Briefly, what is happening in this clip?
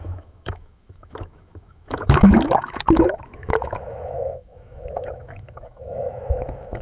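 Muffled underwater water noise heard through a waterproof camera housing.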